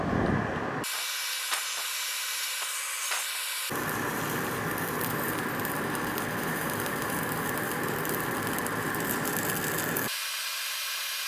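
Stick (MMA) welding arc from a 2.5 mm rutile universal electrode at about 80 A, crackling and hissing steadily as the bead is laid, with a couple of sharp clicks near the end.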